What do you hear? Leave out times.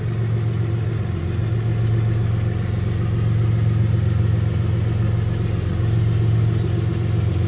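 Diesel locomotives at the head of a freight train, their engines running with a steady low hum that grows louder as the train approaches.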